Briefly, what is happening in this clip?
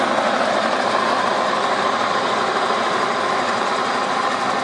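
Turbocharged T-40 tractor's four-cylinder air-cooled diesel running steadily under load while driving a rear rotary tiller through the soil. The sound grows gradually fainter as the tractor moves away.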